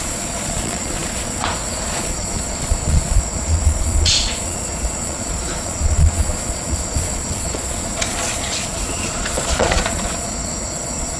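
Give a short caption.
Steady high-pitched cricket trill, with scattered knocks and clicks from the flashlight and its packaging being handled.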